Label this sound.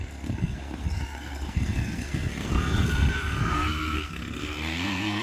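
RC truck engine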